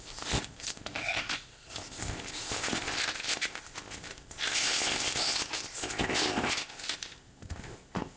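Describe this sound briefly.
Scissors snipping the tape seal of a small cardboard LEGO box, with a few sharp clicks.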